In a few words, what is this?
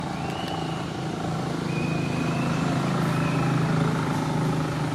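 vehicle engine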